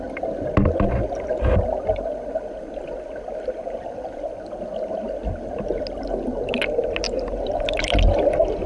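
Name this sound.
river rapids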